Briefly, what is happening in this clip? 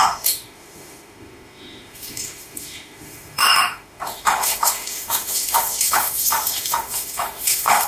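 Wire whisk beating a thick jalebi batter in a glass bowl, its wires clicking and scraping against the glass in quick rhythmic strokes.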